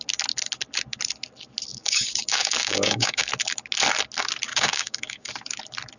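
Foil baseball card pack wrapper crinkling and tearing as it is ripped open and crumpled by hand, in irregular fits of crackling that thin out and stop shortly before the end.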